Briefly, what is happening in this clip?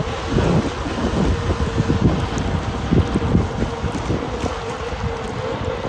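Twin brushless electric motors of a 24S RC catamaran speedboat whining at speed, the pitch rising and falling in long sweeps as the throttle changes.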